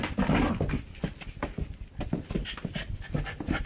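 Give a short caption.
A dog panting quickly and steadily.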